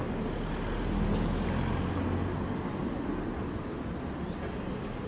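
Street traffic noise: a steady hum of passing road vehicles, with one vehicle's low rumble swelling and fading in the first half.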